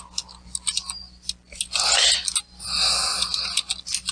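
Computer keyboard keys tapped in short, irregular clicks as a word is typed, with a couple of soft breathy hisses between them.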